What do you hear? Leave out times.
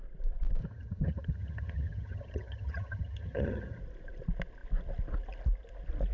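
Underwater sound through a GoPro's waterproof housing: a muffled low rumble of moving water.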